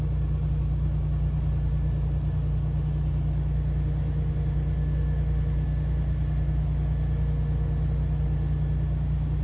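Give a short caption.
Steady low drone of a semi truck driving on the road.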